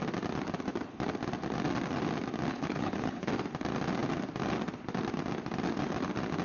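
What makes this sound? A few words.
fireworks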